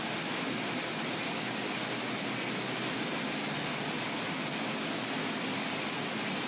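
Detroit Diesel 8V-53 two-stroke V8 diesel running steadily, a constant rushing noise. The uploader hears air noise in the exhaust and puts it down to compression getting past a busted valve.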